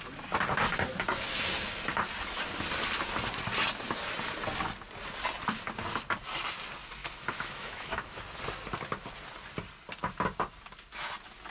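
Irregular scuffs, knocks and clothing rustle of hikers and their gear clambering through a narrow crack between rock and ice, with a cluster of sharp knocks about half a second in and another near the end.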